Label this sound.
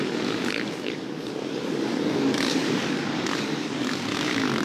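motorcycle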